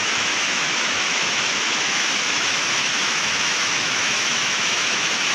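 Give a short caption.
Swollen, muddy floodwater rushing and churning through rapids, a steady loud rush of water with no change in level.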